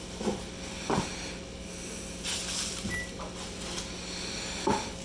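Packaging being handled: a bubble-wrapped drinking horn lifted and turned over a cardboard box, with faint rustling and a few short crackles and knocks, the sharpest about five seconds in.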